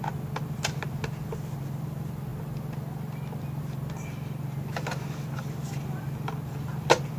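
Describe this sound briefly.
Scattered light clicks and taps of small objects being handled, over a steady low hum.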